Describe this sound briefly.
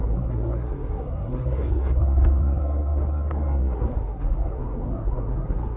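Car driving, heard from inside the cabin: a steady low rumble of engine and tyre road noise, with a few short knocks.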